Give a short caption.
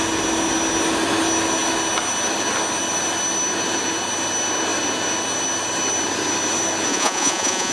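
Black+Decker VM1680 1600 W bagless cyclonic canister vacuum cleaner running, a steady high motor whine over the rush of suction air.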